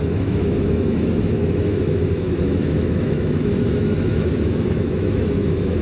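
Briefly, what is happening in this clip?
Motorcycle engines running loudly and steadily.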